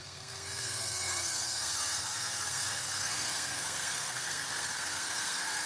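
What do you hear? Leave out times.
Handheld electric cutter grinding a groove into a brick-and-plaster wall to take electrical conduit. It is a steady, harsh cutting noise, and the motor's pitch sags under load.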